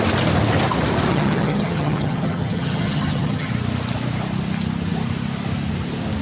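Steady low wind rumble on the microphone over the faint wash of calm sea water against the rocks.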